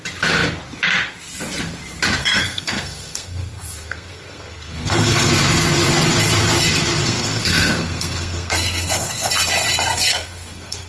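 Metal kadai knocking and clinking against pan tongs and a steel plate, then a spatula scraping roasted poppy seeds out of the pan in a long rasp about halfway through, with shorter scrapes after it.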